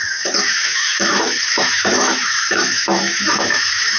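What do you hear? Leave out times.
Onion-tomato masala with crushed garlic and turmeric sizzling in oil in a metal kadai, stirred with a metal ladle that scrapes and knocks against the pan in irregular strokes.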